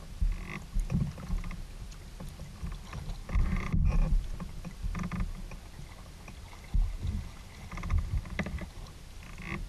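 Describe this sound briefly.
Delta 12.10 kayak being paddled on calm water: irregular paddle splashes and drips with low knocks carried through the hull.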